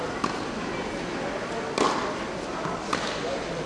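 Tennis ball being hit in a practice rally: three sharp pops about a second and a half and then a second apart, the middle one the loudest. A steady murmur of people chatting in a large hall runs underneath.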